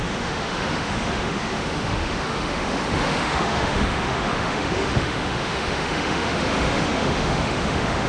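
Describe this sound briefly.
Ocean surf breaking on a beach, mixed with wind buffeting the microphone.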